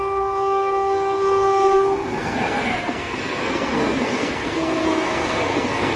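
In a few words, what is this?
train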